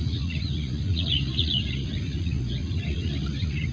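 Birds chirping in quick high notes, busiest about one and a half seconds in, over a steady low outdoor rumble.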